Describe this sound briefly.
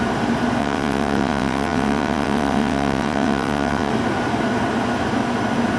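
Steady background hum and hiss of a small room, with a faint steady low tone throughout. There are no handling clicks.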